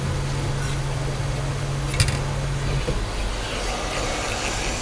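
Light clicks of metal tweezers and hand tools being set down on a silicone work mat, twice, over a steady hiss with a low hum that stops about three seconds in.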